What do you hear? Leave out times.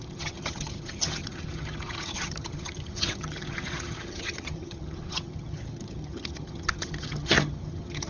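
A large mass of soft slime squeezed, kneaded and stretched by hand, giving irregular sticky clicks, pops and crackles as it folds and pulls apart.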